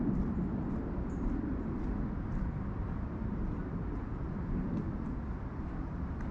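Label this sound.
road traffic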